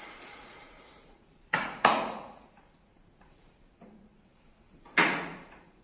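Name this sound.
impact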